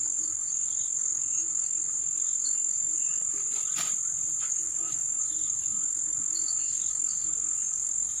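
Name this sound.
insect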